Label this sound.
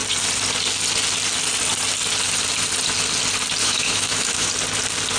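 frying fish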